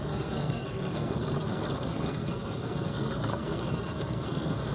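Steady low rumble of a car driving over a wet cobblestone street, heard from inside the cabin.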